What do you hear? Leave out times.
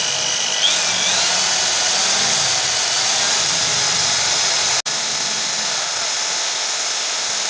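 A few small clicks and knocks.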